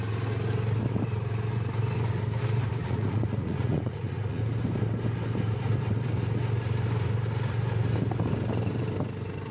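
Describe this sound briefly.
Engine of a moving vehicle running at a steady speed, with an even low hum.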